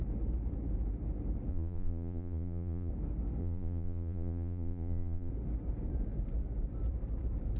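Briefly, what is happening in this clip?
Airbus A320neo heard from inside the cabin during the landing rollout: a loud, steady low rumble of the aircraft running along the runway after touchdown.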